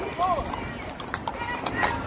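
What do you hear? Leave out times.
Horses' hooves clip-clopping on pavement at a walk, several horses at once, with people talking in the background.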